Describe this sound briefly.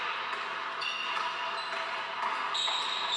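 A basketball being dribbled on an indoor hardwood court, with high, drawn-out squeaks coming and going several times.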